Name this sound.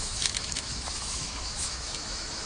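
insects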